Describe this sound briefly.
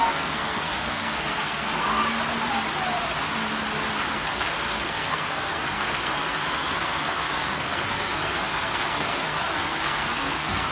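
Steady rain falling onto puddles and wet ground.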